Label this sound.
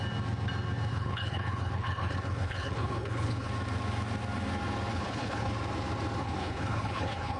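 freight locomotive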